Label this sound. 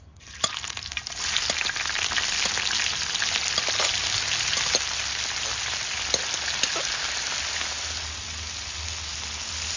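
frying food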